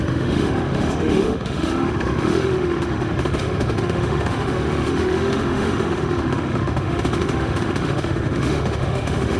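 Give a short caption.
Small motorcycle engine running and revving up and down as the vehicle is driven over rough ground, with scattered rattles and knocks.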